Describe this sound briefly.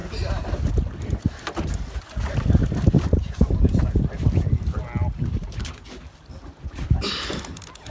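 Wind buffeting the microphone and water washing against the hull of a small boat at sea, with scattered knocks and clicks from gear on deck.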